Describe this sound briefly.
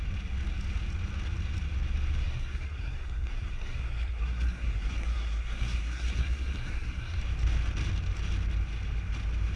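A car driving along a road, heard from a camera mounted on the outside of its body. Wind on the microphone and tyre noise make a steady, deep rumble, swelling a little now and then.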